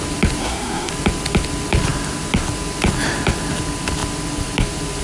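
Stylus tip tapping on a tablet's glass screen during handwriting: faint, uneven clicks, about three a second.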